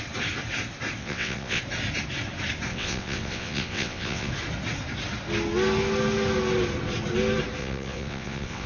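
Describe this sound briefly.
Freight boxcars and a passenger coach of a steam-hauled train rolling past, wheels clicking steadily over the rail joints.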